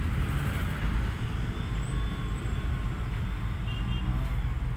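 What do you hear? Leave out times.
Road noise inside a moving passenger vehicle: a steady low engine and tyre rumble, with muffled voices at times.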